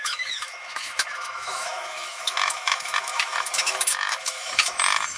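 Kitchen handling sounds: small clicks and scrapes of glass shot glasses and utensils being set down and moved on a countertop.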